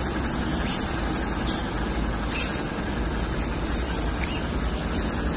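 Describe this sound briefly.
Insects trilling: a steady, high-pitched chorus, over a faint low rumble.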